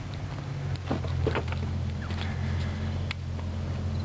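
Steady low drone of an engine running, with a few faint clicks over it.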